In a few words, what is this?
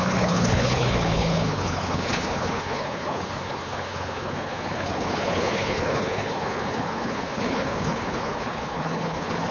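road traffic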